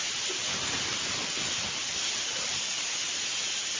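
Pressure cooker on a gas burner venting steam through its weight valve: a steady, loud hiss with no clear whistle tone.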